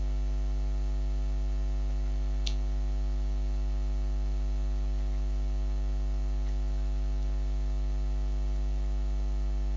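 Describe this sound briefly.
Steady electrical mains hum with a few faint clicks now and then.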